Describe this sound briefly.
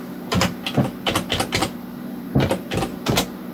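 Typing on a computer keyboard: faint, irregular key clicks, a dozen or so spread out with short pauses between.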